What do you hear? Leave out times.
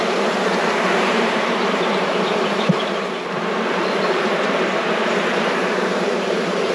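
Honeybees buzzing steadily over an opened Langstroth hive box full of bees.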